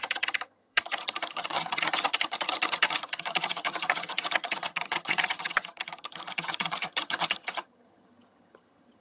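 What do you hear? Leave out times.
Fast typing on a Corsair Strafe mechanical keyboard with Cherry MX Red linear switches.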